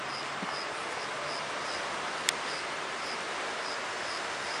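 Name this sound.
cricket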